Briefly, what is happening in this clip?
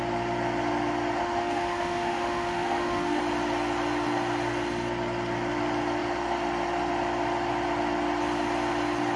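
Simulated CNC lathe sound from a simulator app: a steady machine hum with a fixed tone, the spindle running and the tool cutting.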